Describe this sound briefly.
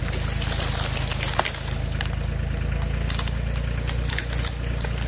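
John Deere 3033R tractor's three-cylinder diesel engine running steadily while it pulls a downed tree out on a tow strap, with branches and brush crackling and snapping as the tree breaks free and drags through the undergrowth.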